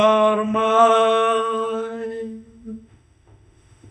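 A man singing a hymn unaccompanied, holding long notes through its closing phrase, which ends about two and a half seconds in.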